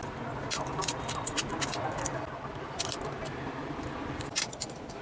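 Irregular sharp plastic clicks and taps, a few louder than the rest, as a plastic syringe is pressed against a clear plastic palette and pushes coloured crystal granules into its compartments.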